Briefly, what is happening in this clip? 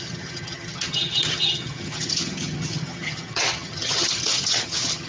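Plastic bubble-wrap mailer crinkling and rustling as it is pulled open by hand, with scattered sharp crackles.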